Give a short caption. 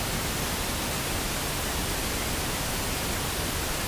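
Steady, even hiss like static that never changes, with no other sound standing out above it.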